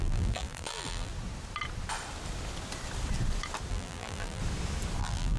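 Scattered sharp clicks and small cracks, spaced irregularly, from crab claws and shells being snapped apart by hand, over a low rumble.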